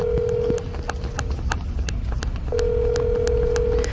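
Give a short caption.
Telephone ringback tone, as heard by the caller while the call has not yet been answered.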